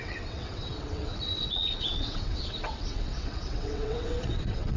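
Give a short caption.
Small songbirds chirping and singing in short, quick phrases, again and again, over a steady low rumble.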